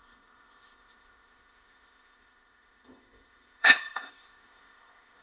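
A small dish clinks twice in quick succession about halfway through, with a brief ring, just after a soft knock; otherwise only faint handling.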